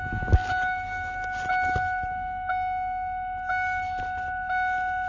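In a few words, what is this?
truck engine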